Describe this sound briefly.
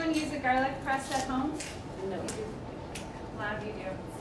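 Scattered clinks and taps of kitchen utensils and dishes on a table, over a steady faint hum.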